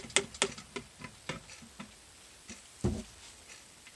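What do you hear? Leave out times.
Lye solution dripping from a plastic pitcher and off a stick blender's shaft into the oils in a crock pot.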